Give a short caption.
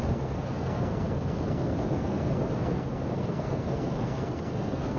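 Tow boat's engine running steadily at speed, a low drone under the rush of water from the wake and wind buffeting the microphone.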